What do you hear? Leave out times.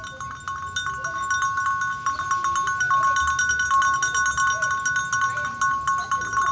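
Small brass cowbell with a wooden clapper (bell no. 2 of a set) shaken rapidly.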